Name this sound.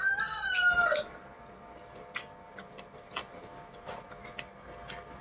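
rooster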